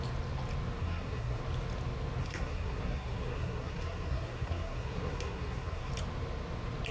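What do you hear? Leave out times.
A person chewing a mouthful of chewy rice noodles, with small irregular wet mouth clicks.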